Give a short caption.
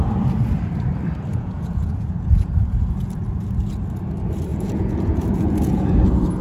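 Steady low wind rumble on the microphone.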